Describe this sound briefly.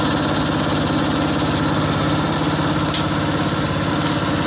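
Small gasoline engine of a roofing ladder hoist running steadily.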